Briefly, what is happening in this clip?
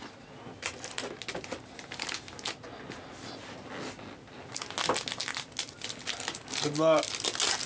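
Foil trading-card pack wrapper crinkling and tearing as a pack is ripped open, among scattered taps and rustles of card boxes and cards being handled.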